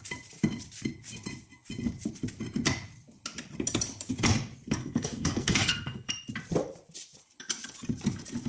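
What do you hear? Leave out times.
Sporadic metallic clinks, knocks and scrapes of a car's brake caliper and suspension parts being handled and fitted back onto the front wheel hub.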